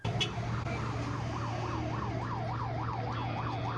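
Emergency vehicle siren in a fast yelp, its pitch sweeping up and down about three times a second, starting a moment in over a steady low hum.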